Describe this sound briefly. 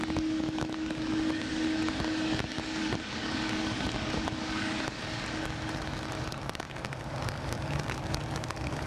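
Boeing 777-300 jet engines at taxi power: a steady whining hum over the hiss of heavy rain.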